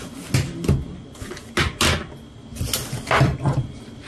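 Handling noises from crochet materials: about half a dozen short knocks and rustles as the pink yarn and crochet hook are picked up and set down.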